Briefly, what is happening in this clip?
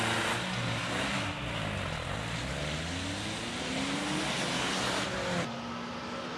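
Rally-sprint cars, among them Subaru Imprezas with flat-four engines, driven hard one after another, their engines revving up and falling away through gear changes and corners.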